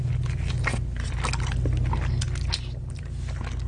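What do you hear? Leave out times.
Close-miked eating of tacos and burritos: biting, chewing and crunching, with frequent short mouth clicks, over a steady low hum.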